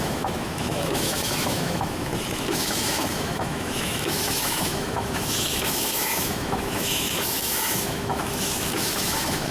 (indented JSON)
{
  "title": "Sound of the steam engine, Bubeneč",
  "date": "2009-12-19 20:21:00",
  "description": "One of recorded sounds of steam engine running in the Ecotechnical Muzeum in Bubeneč.",
  "latitude": "50.11",
  "longitude": "14.40",
  "altitude": "186",
  "timezone": "Europe/Prague"
}